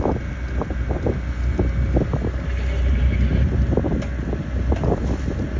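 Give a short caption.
Wind buffeting the microphone hard, over the steady low rumble of a powered watercraft moving at speed, with irregular crackling knocks throughout.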